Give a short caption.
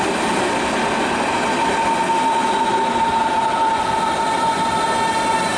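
Berlin S-Bahn electric train's traction motor whine over the rumble of the cars.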